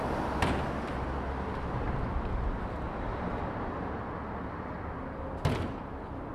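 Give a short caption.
City street ambience.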